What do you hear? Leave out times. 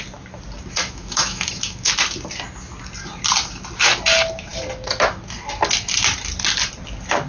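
Close-up eating sounds of a person eating crab and rice with her hands: irregular wet clicks and smacks of chewing and picking meat from the shell.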